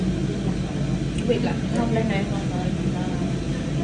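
A steady low hum, with faint indistinct voices talking in the background in the middle of the stretch.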